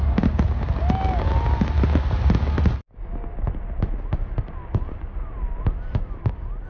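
Aerial fireworks display: rapid bangs and crackle of bursting shells over a continuous rumble, with a few wavering whistles. The sound cuts out abruptly for a moment about two and a half seconds in, then the bangs go on thinner.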